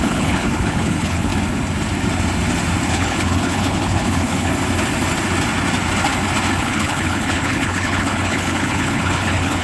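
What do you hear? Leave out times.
Yanmar AW70V rice combine harvester's diesel engine running steadily under harvesting load.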